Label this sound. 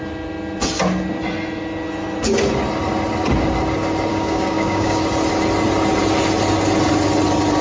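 circular saw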